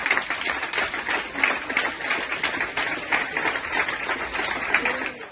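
Audience applauding, a dense patter of many hands clapping, fading out near the end.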